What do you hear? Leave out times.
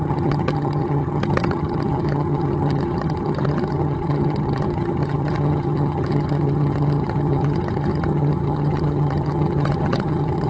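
Motorbike engine running steadily while riding, heard from the bike itself, with road noise.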